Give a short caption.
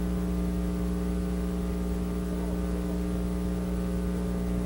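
Steady electrical mains hum: a low buzz with a stack of overtones and a faint high-pitched whine above it.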